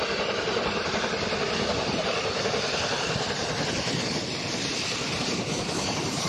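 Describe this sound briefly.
Steam locomotive working hard as it hauls a long passenger train past, its exhaust beating and the coaches rumbling over the rails.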